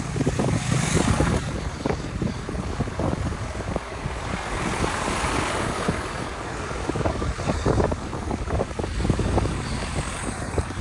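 Motor vehicle engines and road noise, steady throughout, with wind buffeting the microphone.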